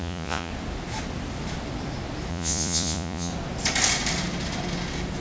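Small clicks and clinks of objects being handled, with a couple of single clicks early and two short clattering clusters about two and a half and three and a half seconds in, over a faint low room hum.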